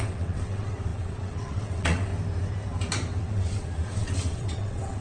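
A small hand tool scraping along the grout lines between ceramic wall tiles: four short, sharp scrapes a second or so apart, cleaning out excess grout, over a steady low hum.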